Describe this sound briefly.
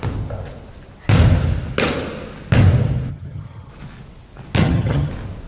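A basketball thudding on a hardwood gym floor again and again at an uneven pace, each thud echoing through the large hall.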